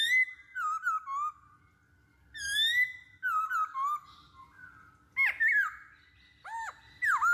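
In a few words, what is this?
laughingthrush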